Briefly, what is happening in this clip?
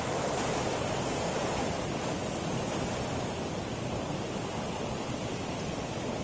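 Fontan Geyser erupting: a steady rush of spraying hot water and steam.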